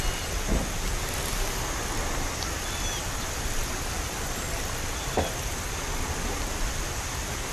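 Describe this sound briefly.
Steady outdoor background noise: a low, unsteady rumble under an even hiss.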